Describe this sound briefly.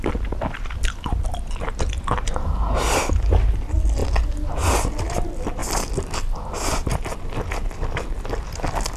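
Close-miked mouth sounds of a person eating stir-fried seafood instant noodles: steady chewing and biting with many small wet clicks and smacks.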